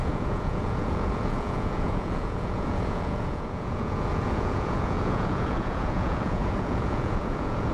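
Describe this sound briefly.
Motorcycle ridden at speed on an open highway: a steady rush of wind and road noise with the engine running underneath, evenly throughout.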